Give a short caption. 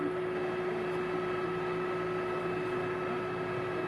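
Heavy diesel engine of a mobile crane running steadily under load while it lifts a concrete track slab, with a steady whine over the engine noise.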